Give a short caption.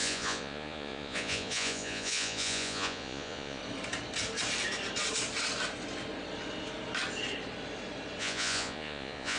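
Kitchen knife cutting raw peeled potatoes into thick fries on a plastic cutting board: irregular chops, each stroke ending in a short knock of the blade on the board, coming in loose runs, over a steady low hum.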